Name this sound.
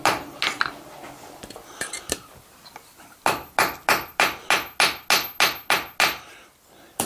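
hammer on anvil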